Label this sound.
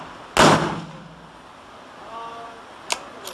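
gunshot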